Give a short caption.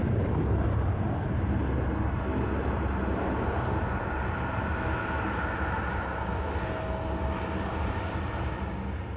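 Airbus A350-900 jet engines, Rolls-Royce Trent XWB turbofans, running loud as the airliner passes.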